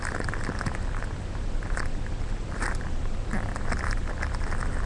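Fingers squeezing and rubbing a foam squishy right at the microphone: a scattering of soft crackles and small clicks, with a few sharper ticks about two and three seconds in.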